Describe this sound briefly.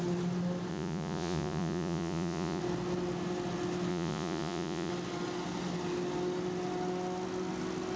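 Diesel engines of a farm tractor and a self-propelled forage harvester running steadily at constant speed as corn is chopped and blown into the tractor's trailer, an even mechanical drone.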